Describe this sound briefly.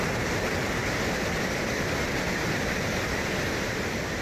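Waterfall rushing.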